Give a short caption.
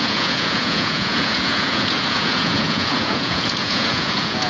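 Flash-flood mudflow rushing down a riverbed, a dense steady rushing of muddy water carrying branches and logs, with a few scattered knocks and cracks of debris.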